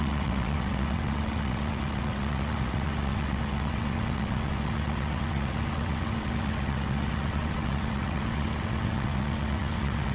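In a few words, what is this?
tractor engine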